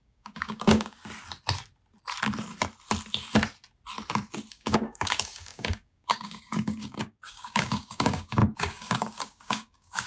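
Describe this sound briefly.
A knife cutting through a wax-coated, slime-soaked melamine sponge: crisp crackling and crunching as the hardened coating breaks, in quick runs of cuts with brief pauses between them. It is picked up by a phone's built-in microphone.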